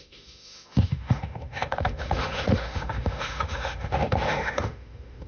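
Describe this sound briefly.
Close handling noise from a phone being moved and set in place.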